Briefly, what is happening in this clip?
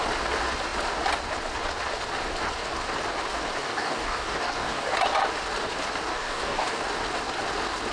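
Steady rain pattering on the surroundings, an even crackling hiss.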